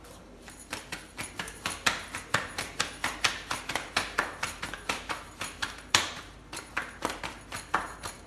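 Metal bangles clinking in a quick, even rhythm, about three times a second, as a thin sheet of paratha dough is slapped and tossed from hand to hand to stretch it. It starts about half a second in, has one louder clack about two-thirds through, and stops shortly before the end.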